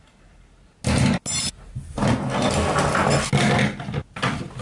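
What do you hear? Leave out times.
Objects being set down and shuffled on a wooden desktop: a quick run of short clacks, taps and thuds.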